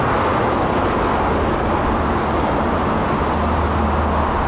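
Steady, loud rushing noise with a low rumble that swells for about a second near the end.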